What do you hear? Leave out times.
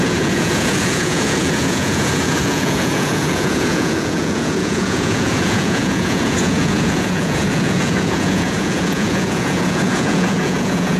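Cars of a CSX mixed freight train (boxcars, tank cars and hoppers) rolling past close by: a loud, steady rumble of steel wheels on the rails that holds even throughout.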